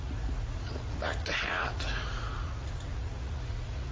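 A brief mumbled word from a man's voice about a second in, over a steady low hum in the recording.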